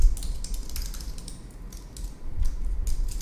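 Typing on a computer keyboard: quick, irregular key clicks.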